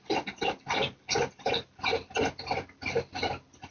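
Puppy sniffing and snuffling at a blanket with its nose down: a quick run of short, quiet sniffs, about two to three a second, that stops near the end.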